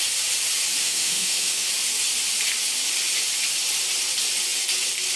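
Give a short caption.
Broccoli florets frying in oil in a kadai over a gas flame, giving an unbroken sizzling hiss.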